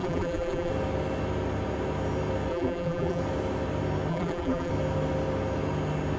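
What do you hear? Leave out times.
Hotpoint Aquarius WMA32 washing machine on a test spin, its drum turning at high speed. The motor gives a steady whine over the drum's rumble.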